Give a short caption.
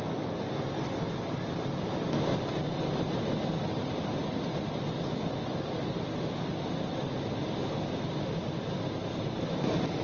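Steady roar of jet engines and rushing air inside the cabin of an Embraer E175 during its climb-out after takeoff, heard from a seat over the wing. The aircraft's General Electric CF34-8E turbofans are running at climb power, with no change in pitch or loudness.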